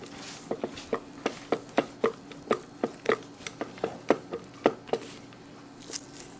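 A knife sawing down through a jelly-topped rice cake, a quick run of crisp clicks, about four a second, for about four seconds, then a few scattered ticks.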